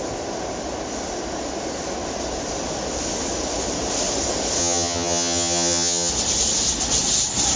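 Freight train led by GE D9-40C diesel locomotives approaching and passing close by: a steady diesel rumble that grows louder, with a high hiss of steel wheels on rail building from about halfway through, and a few wheel clicks as the lead locomotive goes by near the end.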